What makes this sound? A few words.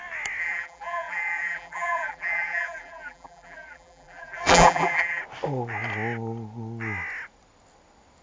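crow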